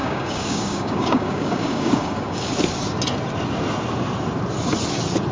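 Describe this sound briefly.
Sewer camera push cable being fed down the line by hand, with irregular clicks and short hissing scrapes, over a steady background noise.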